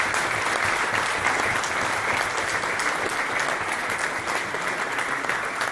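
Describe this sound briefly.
Large audience applauding steadily, many hands clapping at once.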